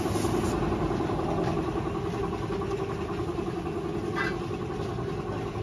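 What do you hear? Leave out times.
Air compressor running steadily with a constant droning hum, along with the hiss of a paint spray gun in use.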